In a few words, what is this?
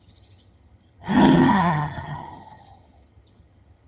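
grunting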